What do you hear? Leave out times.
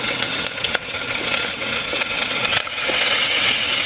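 Cubed pork belly and shallots frying in hot oil in a pot.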